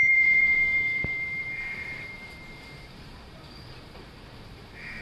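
A single clear, high bell-like ding that rings out and fades away over about three seconds. A soft click comes about a second in.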